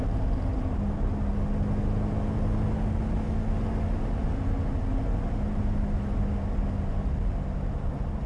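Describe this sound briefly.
3.9-litre V8 of a 1966 TVR Grantura, heard from inside the cabin while cruising, its exhaust note steady with gentle dips and climbs in pitch as the throttle and speed change.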